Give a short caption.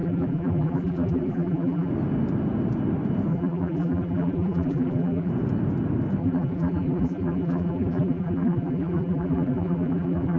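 Steady cabin noise of a Boeing 737 MAX 8 at cruise, heard from a window seat over the wing: an even, low rush of airflow and engine drone that holds level throughout.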